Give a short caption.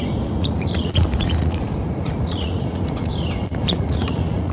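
Small songbirds calling.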